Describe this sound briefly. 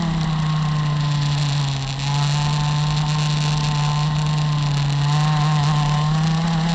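Rotax MAX FR125 two-stroke kart engine running hard on track.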